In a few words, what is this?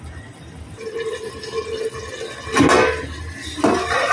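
pot lid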